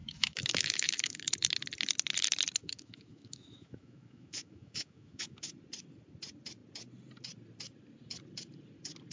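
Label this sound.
spray can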